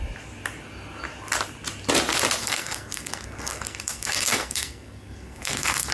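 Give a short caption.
Clear plastic packets of craft stickers and embellishments crinkling as they are handled and shuffled among other packets. The rustles come in irregular bursts with short pauses between them.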